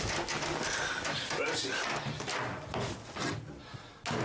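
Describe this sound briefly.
A scuffle, with knocks, thuds and breathy vocal sounds.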